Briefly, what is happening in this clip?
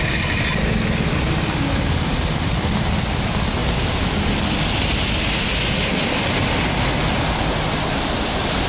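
Traffic on a flooded road: engines running and tyres churning through standing water.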